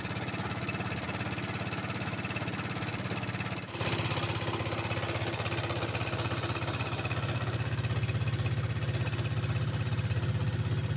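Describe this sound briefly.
Small fishing boat's engine running steadily while under way.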